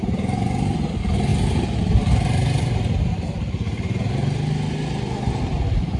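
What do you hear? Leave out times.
Small automatic motor scooter's engine running at low speed, its pitch rising and falling as the rider eases the throttle on and off through tight turns.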